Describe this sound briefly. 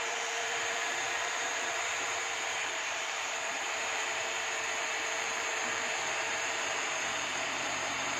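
Electric drill mounted upright in a drill stand as a homemade sander, running continuously while the edge of a wooden board is pressed against its sandpaper. It makes a steady motor whine with a gritty sanding hiss, and its pitch dips and recovers slightly as the load changes.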